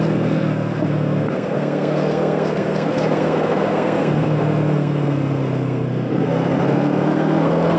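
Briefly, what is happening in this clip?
Motorcycle engine running under way, its revs rising and falling several times as the rider accelerates and eases off through the bends, with a steady rush of wind noise.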